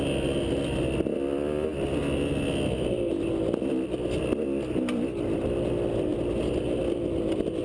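KTM 200 two-stroke dirt bike engine running under the rider, its pitch rising and falling as the throttle opens and closes over rough singletrack. A few sharp knocks come about halfway through.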